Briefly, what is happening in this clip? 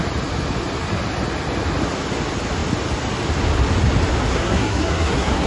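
Steady rushing roar of a large waterfall, Pulhapanzak falls, heard from a viewpoint.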